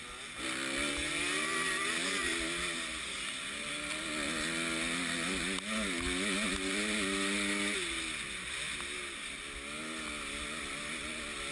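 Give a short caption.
Motocross bike engine at close range, revving up hard and dropping back again and again as it goes through the gears, with several sharp thuds along the way.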